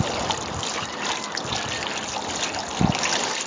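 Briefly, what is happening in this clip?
Muddy water pouring and trickling from a tilted plastic bucket into a tub of muddy water, as the slimes water is decanted off the gold concentrate.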